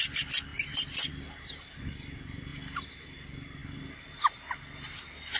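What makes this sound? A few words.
macaque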